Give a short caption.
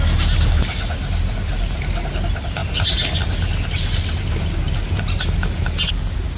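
Small birds chirping repeatedly outdoors over a steady high-pitched hum.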